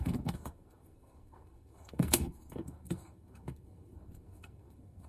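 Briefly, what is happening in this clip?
Small clicks, taps and light scrapes of hands working on a diecast toy car and its small parts: a gel glue tube being handled and tweezers on the metal base. A few louder knocks come spread through it.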